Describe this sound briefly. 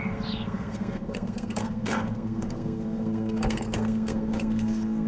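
A folding wheelchair's metal frame clanking several times as it is lifted out of a vehicle's cargo area and unfolded, over a steady low buzz.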